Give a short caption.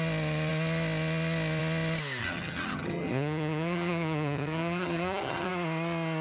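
Makita EA7900P 79cc two-stroke chainsaw running and cutting small trees: the engine revs up to a high pitch, sags as the chain loads in the wood, and climbs again, over and over.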